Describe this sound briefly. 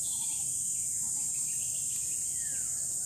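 Steady high-pitched drone of an insect chorus, with scattered faint bird chirps.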